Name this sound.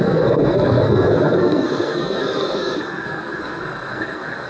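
scuba bubbles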